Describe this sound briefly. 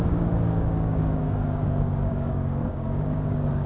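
Aprilia Tuono 660's parallel-twin engine heard from the rider's seat.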